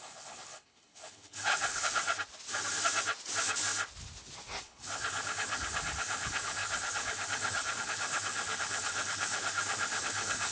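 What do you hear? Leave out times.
Graco airless paint sprayer in use: the steady hiss of paint leaving the spray gun over a steady hum.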